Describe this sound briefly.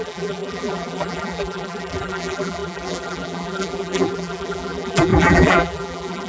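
Honeybees buzzing steadily around an open hive box.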